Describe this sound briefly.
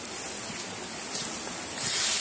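Water added a little at a time to a hot pan of fried semolina and potatoes, hissing and sizzling as it hits. There are three loud spells of hiss.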